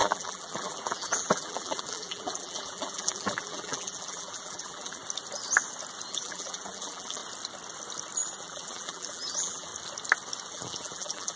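Thin seasonal waterfall running as a trickle down a mossy rock face: a steady hiss of falling water with many single drops splashing close by, the flow low rather than raging.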